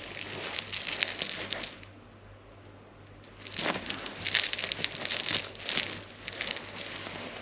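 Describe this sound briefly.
Rustling and crinkling of bedding and a cat toy as a cat paws and pounces at it, in two long stretches with a short lull between.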